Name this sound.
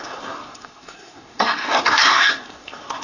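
stirring spoon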